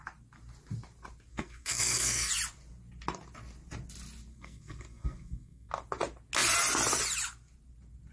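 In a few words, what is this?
power screwdriver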